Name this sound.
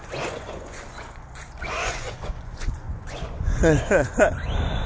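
wind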